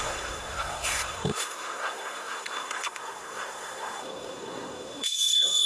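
A quiet stretch with a few faint knocks. Near the end a DeWalt compact router cuts in, running with a steady high whine as it rounds over the sharp edges of a pine leg.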